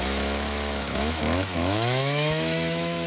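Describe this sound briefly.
Mitsubishi TL261 26cc two-stroke brush cutter engine run on the throttle.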